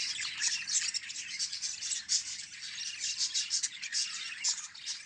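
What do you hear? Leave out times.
Budgerigars chattering and chirping continuously.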